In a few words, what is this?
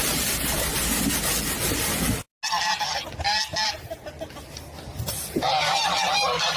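goose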